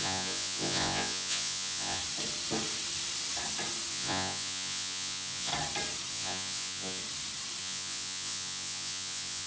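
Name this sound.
frying pan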